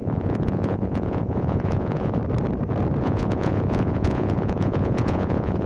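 Wind buffeting the microphone of a moving vehicle, over the vehicle's low, steady engine and road noise, with frequent irregular clicks and rattles.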